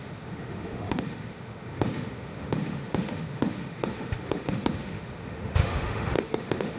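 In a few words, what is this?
fireworks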